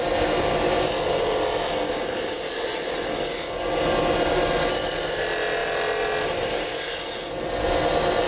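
Spindle gouge cutting a cove into a wooden spindle spinning on a lathe: a continuous hiss of the cut over the lathe's steady hum, easing briefly about three and a half and seven and a half seconds in.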